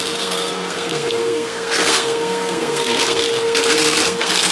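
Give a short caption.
Upright vacuum cleaner running on a rug with a steady motor whine.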